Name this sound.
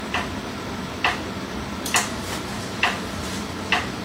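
clicks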